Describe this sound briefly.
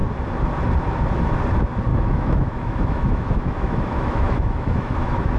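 Wind buffeting the microphone of a vehicle driving at highway speed, over steady road and engine noise.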